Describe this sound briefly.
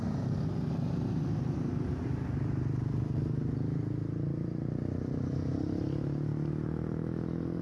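Steady road-traffic noise.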